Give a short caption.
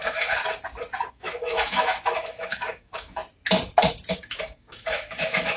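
Wire whisk scraping and clattering around a saucepan of thick cheese sauce, in many short, irregular strokes.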